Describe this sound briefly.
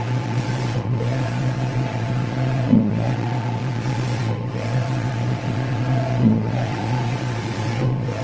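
Wide-format inkjet printer with an XP600 printhead printing uni-directionally: the carriage motor whines up and down as the head sweeps across.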